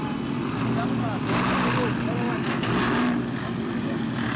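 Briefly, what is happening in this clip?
A car engine running steadily, with people talking over it.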